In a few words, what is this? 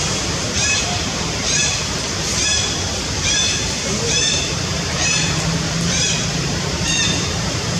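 animal call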